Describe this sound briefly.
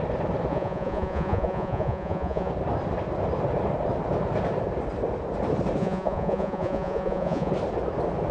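Express passenger coach running at high speed, heard at its open door.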